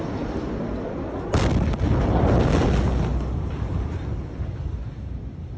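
Blast wave of the Beirut port ammonium nitrate explosion reaching the camera: a sudden, very loud boom a little under one and a half seconds in, over a steady low rumble. A heavy rumble follows and fades over the next few seconds.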